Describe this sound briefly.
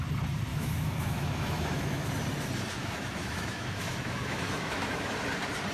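Diesel-hauled passenger train passing through the station at speed without stopping. The locomotive's engine drone comes first.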